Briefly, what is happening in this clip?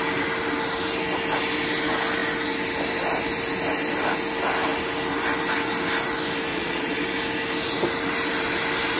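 A few faint clicks.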